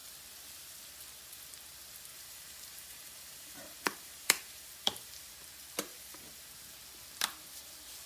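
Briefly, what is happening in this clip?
Steady faint sizzle of vegetables frying in a pan.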